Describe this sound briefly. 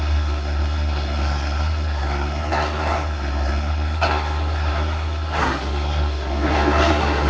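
Caterpillar hydraulic excavator's diesel engine running steadily under load as it tears down a wooden house, with repeated crashes and clatters of corrugated metal sheeting and timber.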